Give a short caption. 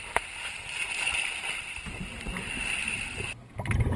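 Muffled underwater sound picked up by a camera in its housing.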